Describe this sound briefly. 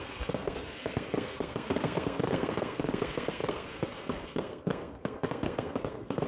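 Fireworks display: cakes and shells firing in rapid, dense volleys of bangs and crackle.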